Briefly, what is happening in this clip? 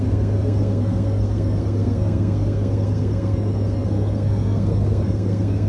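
Steady drone of a C-130J Super Hercules's turboprop engines and propellers heard inside the cargo hold in flight.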